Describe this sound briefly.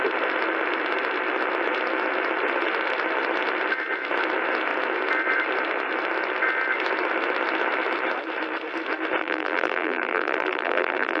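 A Kaito Voyager Pro radio's speaker giving out a weak, static-filled station.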